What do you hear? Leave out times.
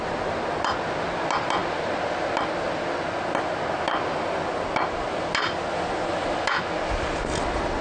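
Two wooden blocks knocked together by hand, about ten sharp clacks at uneven intervals over a steady hiss.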